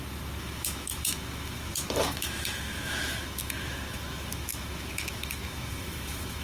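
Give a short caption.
Small metallic clicks and taps from a Honeybadger folding knife and a small screwdriver as the knife's pivot screw is fitted and driven in.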